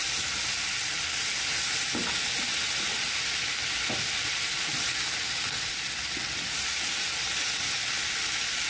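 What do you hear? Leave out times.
Diced potatoes, sliced wieners, peppers and tomato sizzling steadily in a frying pan while a spoon stirs them.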